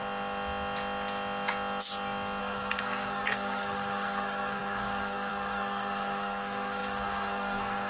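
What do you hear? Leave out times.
Steady electrical hum.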